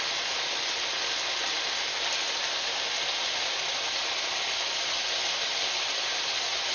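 Chicken breast sizzling in olive oil in a frying pan over medium heat: a steady hiss.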